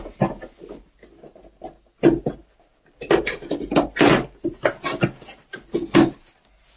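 A small cardboard box being handled and its top flaps pulled open: a run of short scrapes and taps, starting about two seconds in and loudest about four seconds in.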